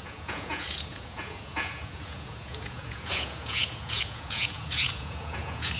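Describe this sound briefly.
A steady, high-pitched insect chorus runs throughout. Over it come scattered sharp clicks of a hand socket ratchet tightening the bolts of an engine timing cover.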